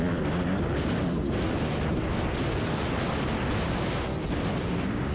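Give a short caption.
Racing engines revving up and down again and again, their pitch rising and falling as they accelerate and slow, with more than one engine heard at once at times.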